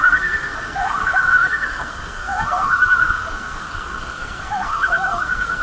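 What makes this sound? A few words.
animal calls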